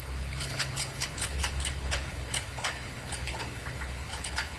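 Sharp metallic clicks and taps, irregular and sometimes in quick runs, from a motorcycle alloy wheel being handled in a homemade rim-straightening press, over a steady low hum.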